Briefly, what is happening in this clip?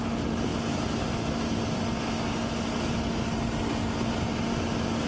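Honda CBR250RR's parallel-twin engine running at a steady, unchanging note while the motorcycle is ridden, under heavy wind noise.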